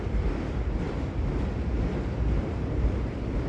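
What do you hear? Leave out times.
Freight train of autorack cars rolling past: a steady rumble and rush of steel wheels on the rails.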